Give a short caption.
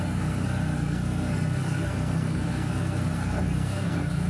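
CFMoto CForce 1000 ATV's V-twin engine running steadily as the quad rides along.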